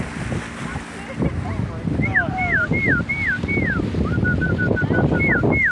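A person whistling to the dolphins to draw their attention. There are about five quick falling swoops in a row, then a run of short, even notes, then a few more swoops near the end. All of it sits over a steady rush of wind and water at the bow.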